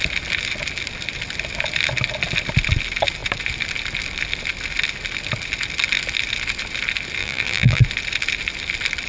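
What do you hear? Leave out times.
Underwater ambience heard through an action camera's waterproof housing: a steady hiss with faint crackling, broken by a few sharp knocks.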